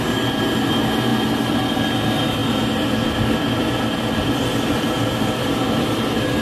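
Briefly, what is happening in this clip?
Steam shrink tunnel line running: a steady mechanical noise from the conveyor, the tunnel's exhaust fan and its steam zones.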